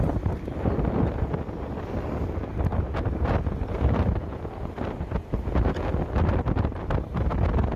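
Wind buffeting the microphone of a rider on a moving electric motorcycle: a loud, uneven rumble with scattered crackles.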